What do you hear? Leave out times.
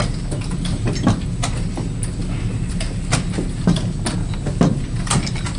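Plastic chess pieces set down on vinyl boards and chess clock buttons pressed during blitz play: irregular sharp clicks and taps.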